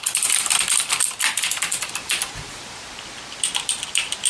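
Fast typing on a mechanical keyboard with clicky Cherry MX Blue switches. After about two and a half seconds it stops, then slower single key presses click about twice a second.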